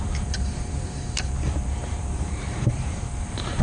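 A few sharp faint clicks and a couple of low knocks over a steady low rumble: handling noise from a fishing rod and reel in a kayak.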